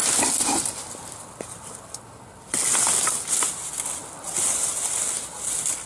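Fiskars XA23 brush hook chopping into dry rose bramble canes, the stems crackling and the brush rustling as they are cut and dragged. A sharp chop comes near the start and another about three and a half seconds in, with a quieter stretch between.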